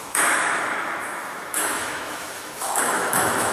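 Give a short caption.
Table tennis rally: the ball clicks in quick alternation off the paddles and the table, each hit echoing in a large hall, with a few short high squeaks.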